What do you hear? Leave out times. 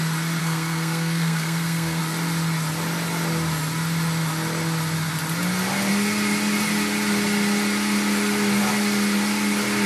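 Red countertop blender running steadily, mixing a milky ice-cream base with strawberry drink powder.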